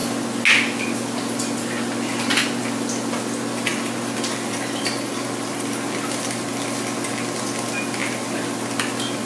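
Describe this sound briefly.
Steady low hum with a few light clicks and taps as a small plastic cup and pipette are handled.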